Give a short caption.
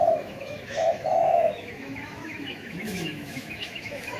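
Spotted dove cooing.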